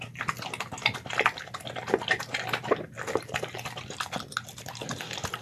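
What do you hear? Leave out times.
A Shar-Pei–pit bull mix dog eating wet chicken noodles from a plastic bowl: a steady run of irregular wet smacking, slurping and chewing clicks.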